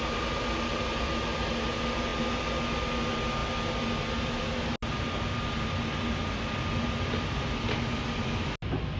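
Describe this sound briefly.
Steady interior noise of the Sunrise Seto's 285-series electric sleeper train: an even rumble and hiss with a low steady hum and a fainter high tone.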